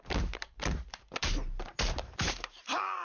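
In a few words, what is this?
piñata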